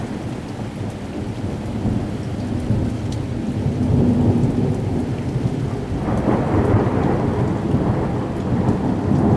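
Heavy rain falling steadily, with thunder rumbling low underneath and swelling louder in the second half.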